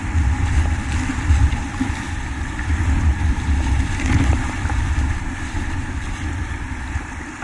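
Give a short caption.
Rushing whitewater of a small river in high water, heard from a kayak running the rapids.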